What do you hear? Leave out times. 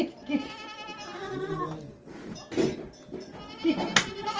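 Young goat kids bleating.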